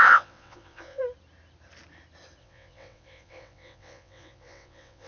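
A woman's loud, strained cry of effort lasting under a second, then a short whimper falling in pitch about a second in, then only faint quick pulses.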